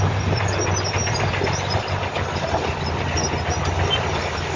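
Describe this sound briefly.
Diesel engine of a 5-ton dump truck running and revving up in long stretches as it works the hydraulic hoist to tip a load of soil.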